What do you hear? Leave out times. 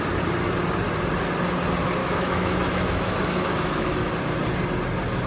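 An engine idling, a steady low drone with an even hum.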